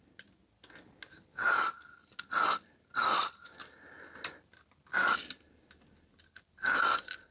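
Five short bursts of aerosol contact cleaner (DeoxIT D5) sprayed through an extension straw into the switches of a circuit board, each a brief hiss, with a few light clicks between. The spray cleans oxidation off the switch contacts and lubricates the stiff switches.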